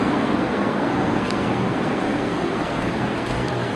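Steady rushing hiss of background noise at a moderate level, with a faint click about one and a half seconds in.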